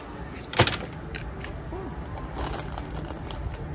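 Handling noise from a hand-held phone: a sharp knock about a second in, then a few lighter clicks and rustles over a steady low rumble.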